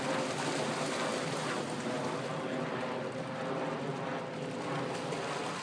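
Dogs galloping and splashing through a shallow rain puddle, with continuous sloshing and splashing water.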